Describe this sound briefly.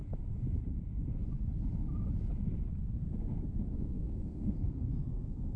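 Steady wind rumble buffeting an action camera's microphone in flight under a tandem paraglider.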